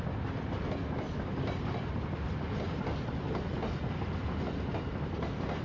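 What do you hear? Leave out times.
Freight train of Fas hopper wagons rolling past at close range, a steady heavy rumble with the wheels clattering over the rail joints.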